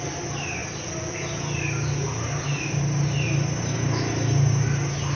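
Ambient background of short, falling bird-like chirps repeating about every half second to second, over a steady high insect drone. A low hum swells about four seconds in and is the loudest part.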